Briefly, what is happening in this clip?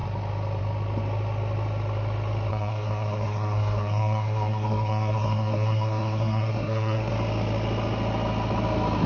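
Diesel engine of a JCB backhoe loader running steadily.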